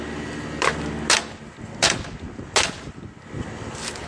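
Four sharp knocks or clicks, spaced roughly half a second to three quarters of a second apart, the second a little after a second in.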